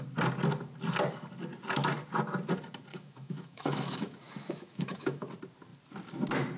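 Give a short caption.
Heavy-duty plumbing pliers clicking, knocking and scraping against the metal mounting pins and base plate of a small refrigerator compressor, worked roughly to pull the pins out.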